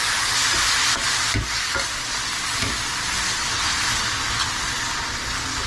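Diced tomatoes and onions sizzling in oil in a stainless steel pan as they are stirred with a spatula, which scrapes and clicks against the pan now and then. The sizzle eases a little after about a second and a half.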